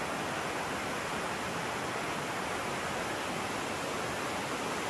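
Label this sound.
river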